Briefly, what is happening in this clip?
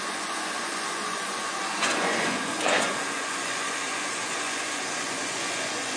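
Standing 0-6-0 steam locomotive No. 7470 hissing steadily with steam, with three brief louder surges.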